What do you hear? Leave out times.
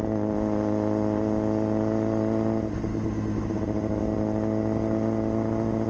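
Suzuki GSX-R600 inline-four engine running under way.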